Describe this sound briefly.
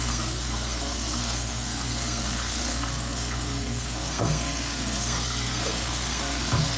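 Onion-and-spice curry masala with potato slices sizzling steadily in a frying pan, with a few sharp knocks against the pan.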